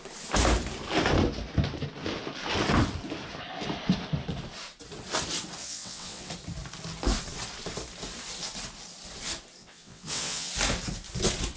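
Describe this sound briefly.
Packaging being handled: irregular rustling of plastic wrapping and cardboard, broken by several dull thumps as boxes and gear are moved about.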